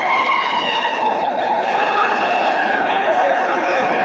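A loud crowd of many voices talking and shouting over one another, steady throughout.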